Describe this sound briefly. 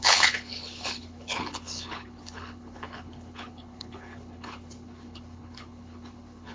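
Two people eating by hand at close range: chewing and small clicks and crackles as food is picked apart.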